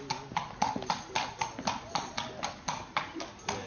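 Thoroughbred racehorse walking on concrete, its hooves clip-clopping in a steady, even rhythm of about four to five hoof strikes a second.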